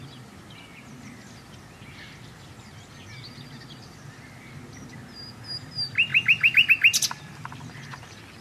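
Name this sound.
nightingale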